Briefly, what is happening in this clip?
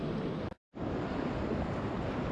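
Creek whitewater rushing steadily around a kayak running a rapid, heard from right on the water, with wind on the microphone.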